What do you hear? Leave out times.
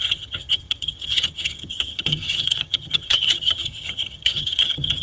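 Irregular metal clicks and rattles as the head and gas-charger fitting of a soda-siphon water carbonator are twisted and handled, over a thin steady hiss.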